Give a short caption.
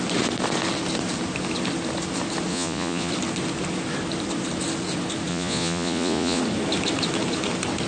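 Squirrel nibbling an apple slice held in its paws: faint, rapid crunching ticks.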